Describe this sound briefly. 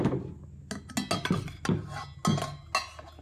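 A utensil knocking and scraping around inside a small stainless-steel pot, in irregular clanks, some ringing briefly.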